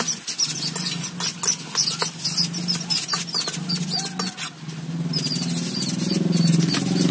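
Metal spatula scraping and stirring cabbage and potatoes in a large aluminium kadai, a rapid run of squeaky scrapes and knocks that stops about five seconds in. A steady low hum runs underneath.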